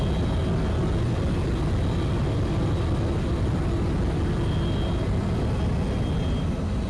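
Helicopter in flight: the engine and rotor noise is loud and steady throughout, heaviest in the low end, with a faint steady whine above it.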